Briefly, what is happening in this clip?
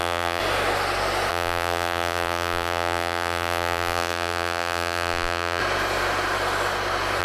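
Cyclone dust collector running: a loud, steady rush of air with a low hum beneath it.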